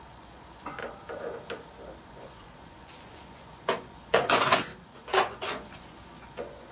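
Metal tools and parts clinking and clattering as they are handled and set down: a few light clinks about half a second in, then a louder run of sharp metallic knocks with a brief ringing tone in the middle, fading out with a last clink near the end.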